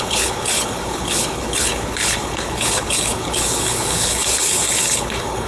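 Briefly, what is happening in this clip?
Aerosol spray paint can giving a string of short hissing spurts.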